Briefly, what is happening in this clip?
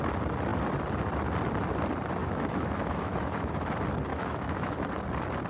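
Steady wind rushing over the microphone mixed with the road noise of a moving vehicle: a loud, even rumble and hiss with no distinct knocks or tones.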